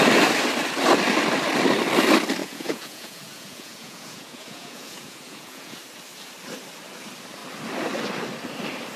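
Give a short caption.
Edges sliding and scraping over packed snow.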